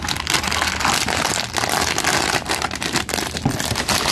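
Plastic food packaging crinkling and a cardboard box rustling as a frozen egg-roll package is handled and pulled out. The crackling runs on with many small sharp crackles.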